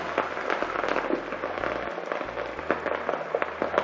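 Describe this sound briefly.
Finely chopped grilled catfish deep-frying in a pot of hot oil: a loud, dense sizzle of crackles and pops as the water in the fish boils off and the flesh puffs up into fluffy, crisp catfish.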